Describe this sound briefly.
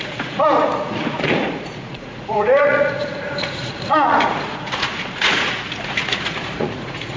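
A drill sergeant calling drawn-out marching commands.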